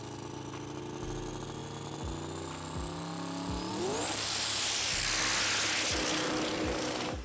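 A light dragster's twin-turbo V8 idling, then revving up about four seconds in into a loud burnout, the engine held at high revs with the rear tyres spinning and a high whine rising over it. The sound cuts off suddenly near the end.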